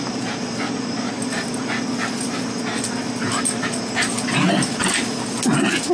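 Two puppies at play, giving a few short dog vocalisations about four and a half to five and a half seconds in, over a faint steady hum.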